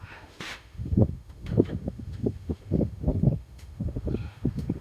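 Gloss paintbrush working along the top of a plastic door frame: a run of soft low knocks and rubs, about three a second, as the brush is stroked up and down.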